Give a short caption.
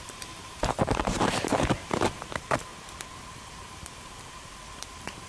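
Wood campfire crackling.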